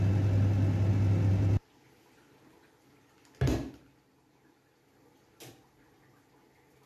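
A steady low hum and rushing noise at the stove while polenta cooks, which cuts off abruptly. Then a sharp, loud knock with a short ring as a saucepan is turned out onto a plate to release the polenta, and a lighter knock about two seconds later.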